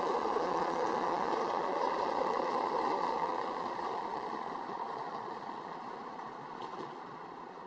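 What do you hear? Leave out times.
Stadler Regio-Shuttle RS1 diesel railcar (DB class 650) running past close by.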